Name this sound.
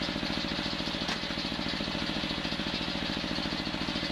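circular saw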